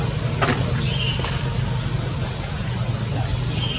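Outdoor background ambience: a steady low rumble with a constant thin high-pitched whine, a single sharp click under a second in, and two short high chirps.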